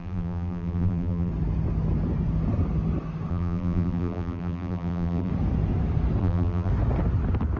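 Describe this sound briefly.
1958 Ford Thunderbird convertible's 352 V8 droning steadily at highway cruising speed, heard from the open cabin with wind rushing over the microphone.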